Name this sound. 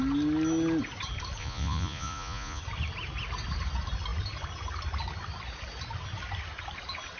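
cow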